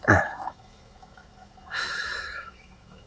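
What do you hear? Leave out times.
Handling of a freshly uprooted Podocarpus and its soil-caked root ball.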